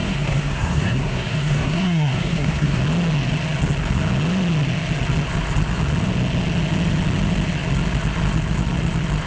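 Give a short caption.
Twin-turbo drag-racing Mustang's engine idling, heard from inside the stripped-out cockpit.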